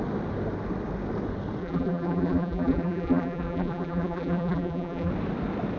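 Steady low rumbling ambient noise, without any distinct events, that drops off abruptly near the end.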